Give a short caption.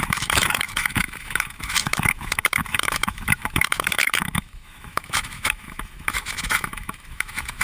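Mountain bike descending fast over a rough, rocky dirt trail: tyres crunching over stones and the bike rattling and knocking continuously, with air rushing past.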